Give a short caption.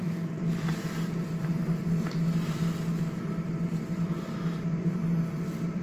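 Kone EcoDisc lift humming steadily, heard from inside the car, with a few faint ticks.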